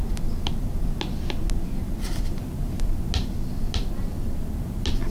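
Stylus tip tapping on a tablet's glass screen while writing: about nine irregularly spaced sharp clicks.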